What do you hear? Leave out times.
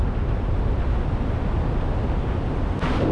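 Wind buffeting the microphone during a paraglider flight.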